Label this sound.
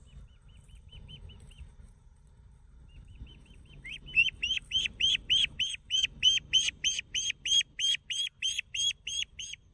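duckling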